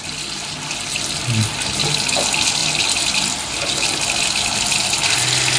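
Water running steadily from a tap while an electric toothbrush is rinsed under the stream.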